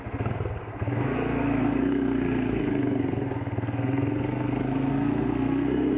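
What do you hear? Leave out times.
Honda CG Start single-cylinder motorcycle engine pulling away at low revs.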